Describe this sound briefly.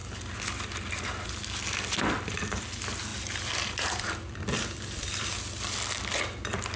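Glossy slime being stretched, folded and kneaded with foam beads and sprinkles in a glass dish. A few separate sharp clicks and taps come first.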